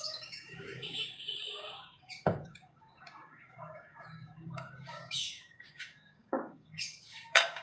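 Birds chirping and squawking, with a few sharp knocks and scrapes of wooden chopsticks stirring noodles in an aluminium mess tin.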